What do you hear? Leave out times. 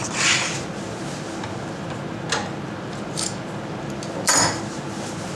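Steel bar clamps being handled on a wooden workbench: a few light clicks and scrapes.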